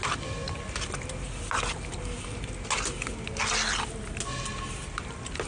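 Metal spoon clinking and scraping in a stainless-steel mixing bowl as battered pieces are stirred: scattered irregular clinks, a few of them ringing briefly.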